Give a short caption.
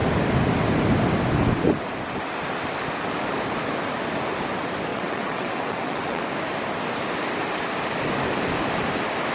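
Ocean surf breaking and washing, with wind buffeting the microphone.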